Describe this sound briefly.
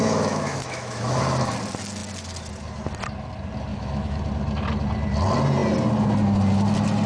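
V8 engine of a modified Jeep off-roader revving up and down as it climbs over dirt mounds, its pitch rising and falling again and again.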